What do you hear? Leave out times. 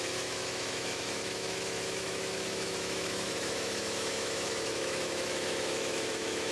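Pickup truck engines running under load as two trucks pull against each other on a chain in a truck tug of war.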